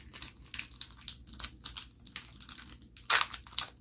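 Crinkling and tearing of a trading-card pack's foil wrapper as it is handled and ripped open: a run of short, irregular crackles, with the loudest a little over three seconds in.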